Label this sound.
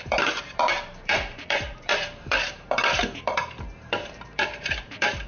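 spoon scraping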